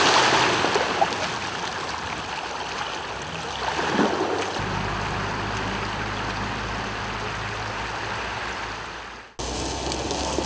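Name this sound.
car wading water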